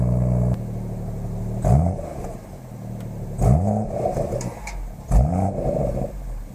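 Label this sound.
car engine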